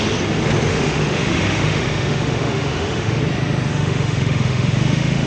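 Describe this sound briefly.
Propeller-driven military transport plane flying low overhead.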